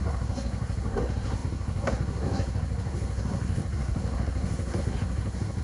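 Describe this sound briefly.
A side-by-side UTV's engine idling steadily.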